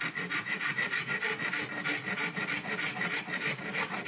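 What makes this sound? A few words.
wood shaping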